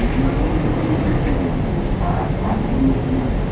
大仁街, Tamsui Dist., New Taipei City - wind
typhoon, Gale
Zoom H2n MS+XY
New Taipei City, Taiwan, 8 August 2015, ~16:00